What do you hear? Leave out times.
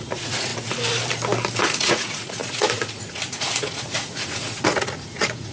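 Hollow plastic Easter eggs clicking and knocking on a tabletop as they are set down and pushed into a row, a scattering of light clacks.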